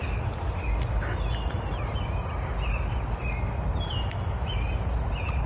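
Small songbirds calling: clusters of short, very high, thin chirps about every second and a half, with a few lower sliding whistled notes between them, over a steady low rumble.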